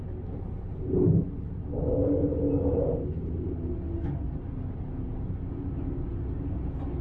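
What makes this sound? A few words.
train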